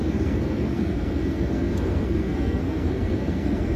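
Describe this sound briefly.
Car cabin noise heard from inside the car: a low, steady hum while stopped at a traffic light.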